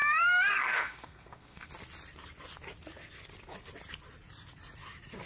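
Cat fight: one cat lets out a loud rising yowl that breaks into a harsh screech about a second in. Quieter scuffling and rustling follow as the two cats grapple.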